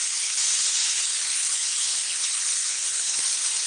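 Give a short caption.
Marinated chicken pieces frying in oil in a nonstick pan, with a steady hissing sizzle.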